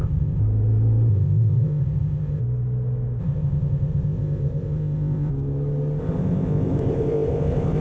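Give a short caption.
Renault Megane RS turbocharged four-cylinder with an Akrapovic exhaust, running steadily at moderate revs while driving. The engine note steps down in pitch several times, as at gear changes, and climbs gently in between.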